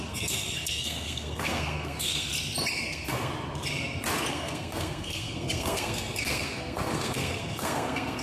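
Badminton doubles rally: repeated sharp racket strikes on the shuttlecock, several a second at irregular spacing, mixed with players' shoes thudding and scuffing on the court, in an echoing sports hall.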